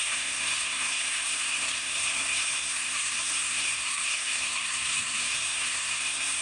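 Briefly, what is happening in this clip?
Angle grinder fitted with a chainsaw converter attachment, its chain cutting into a tree trunk.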